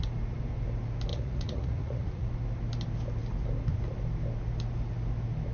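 A handful of separate computer keyboard keystrokes, roughly one a second, some coming as quick doubles, over a steady low hum.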